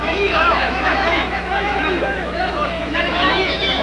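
Boxing arena crowd of many voices shouting and chattering, over a steady low hum.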